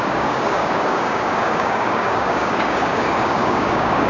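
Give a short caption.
Amtrak Amfleet passenger coaches passing at speed close by.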